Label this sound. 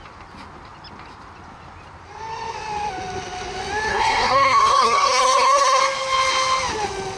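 model boat motor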